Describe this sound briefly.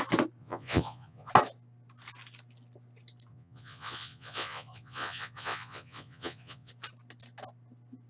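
A cardboard hockey-card box is torn open and its foil card packs are pulled out and ripped open.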